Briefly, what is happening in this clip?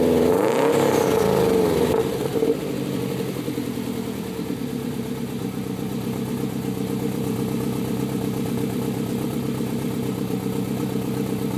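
2005 Subaru WRX's turbocharged 2.0-litre flat-four, with a VF34 turbo and a TurboXS turbo-back exhaust, idling and being revved.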